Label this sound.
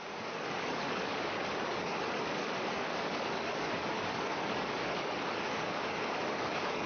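rain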